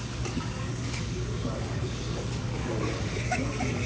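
Restaurant dining-room noise: a steady low hum with faint voices and chatter in the background.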